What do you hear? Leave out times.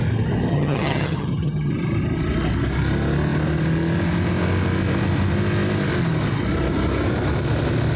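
Motorcycle engine running while riding, its pitch rising and falling several times as the bike speeds up and eases off, over a steady rush of wind and traffic noise.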